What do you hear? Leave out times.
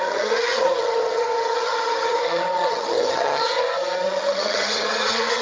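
Formula 1 car engine running at a steady high-pitched idle.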